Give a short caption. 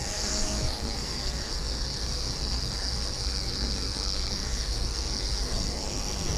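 Electric hair trimmer running with a steady high-pitched buzz as it marks a line into short hair, its pitch wavering briefly a couple of times.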